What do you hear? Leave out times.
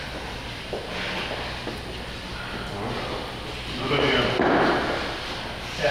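Indistinct voices in a large, echoing gym hall.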